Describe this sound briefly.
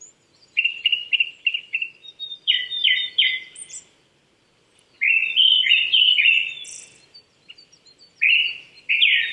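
Japanese thrush singing.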